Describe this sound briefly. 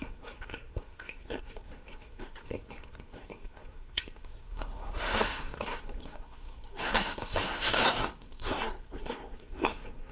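Crunching and chewing of crisp batter-fried chicken thigh and oyster, with many small crackling bites throughout.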